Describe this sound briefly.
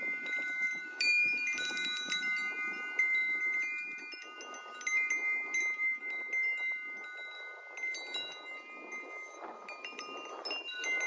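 Wind chimes ringing: many overlapping bell-like tones, struck irregularly and left to ring, over a low rushing noise.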